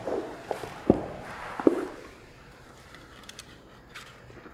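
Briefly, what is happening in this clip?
Footsteps and scattered knocks and bumps on a wooden stage floor as a set is changed in the dark.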